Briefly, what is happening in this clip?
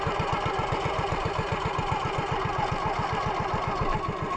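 Motorized outrigger boat's engine running steadily under way, with water splashing along the hull.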